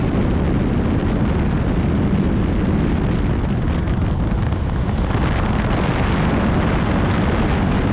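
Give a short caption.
Small high-wing light aircraft's piston engine and propeller running steadily in cruise, loud and unbroken, mixed with heavy wind buffeting on a microphone mounted outside under the wing.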